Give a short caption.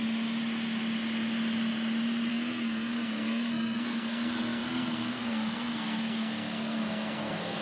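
Ford 8210 super stock pulling tractor's diesel engine running flat out under load as it drags the pulling sled, a loud, steady, high-revving tone that climbs slightly in pitch through the run.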